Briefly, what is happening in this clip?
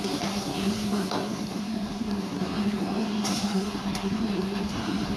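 A metal ladle scraping and knocking against a wok as food is stir-fried, in irregular clanks, over the steady roar of a commercial gas wok range.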